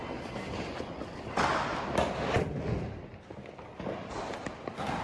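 Firecrackers going off: a cluster of sharp bangs about one and a half seconds in, loudest in the middle, then a couple more near the end.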